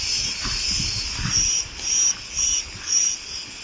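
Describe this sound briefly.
Cicadas buzzing steadily.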